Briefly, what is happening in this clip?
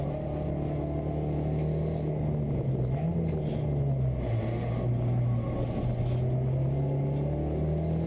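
Peugeot 207 race car's engine heard from inside the cabin, pulling hard through the gears. Its revs climb and sink.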